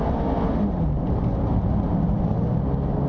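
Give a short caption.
Mazda MX-5's four-cylinder engine heard from inside the car, revving up and dropping back over and over as it is driven hard through the gears and corners on an ice track.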